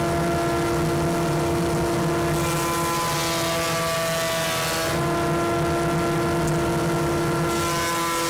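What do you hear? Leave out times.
20-inch thickness planer running with a steady hum.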